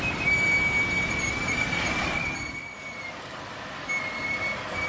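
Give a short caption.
Steady machine noise.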